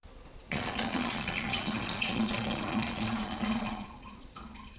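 Liquid poured from a small plastic bottle into a wide black vessel that already holds water. A splashing pour starts about half a second in, runs for about three seconds, then dies down to faint trickling.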